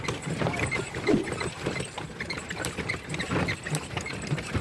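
Horse-drawn carriage rolling along: continuous rattling, clicking and creaking of the carriage and harness, with the horse's hoofbeats.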